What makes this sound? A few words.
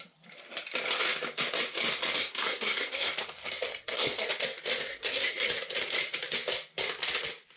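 fishing pellets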